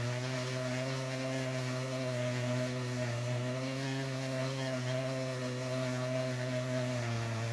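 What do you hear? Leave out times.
Two-stroke G272 clone chainsaw with a 36-inch bar and full-chisel chain, running at full throttle while cutting a large green hardwood log.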